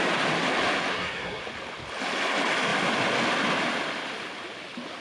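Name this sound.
sea waves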